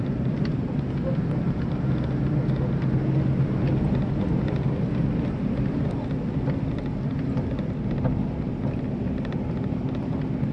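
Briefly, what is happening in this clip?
Vehicle engine running steadily, heard from inside the cab, with scattered small clicks and rattles as it drives over a rough dirt track.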